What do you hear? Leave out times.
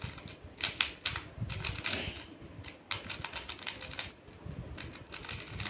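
A plastic 3x3 Rubik's cube having its layers turned quickly by hand, giving irregular bursts of clicking and clacking.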